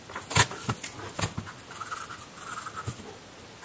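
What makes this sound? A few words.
pen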